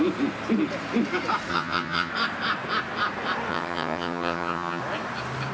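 A brief bit of voice, then a rapid cackling laugh of even pulses, about five a second, lasting some four seconds and thinning out near the end.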